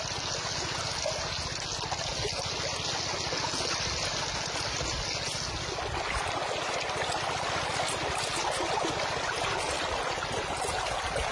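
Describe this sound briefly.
Shallow river water running and splashing around a person's legs and into a hole in the bank, with light clinks of a metal chain being handled.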